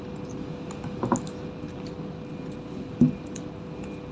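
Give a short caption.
Clear slime, mixed with crushed makeup, squeezed and kneaded by hand in a glass dish: scattered small sticky clicks and pops.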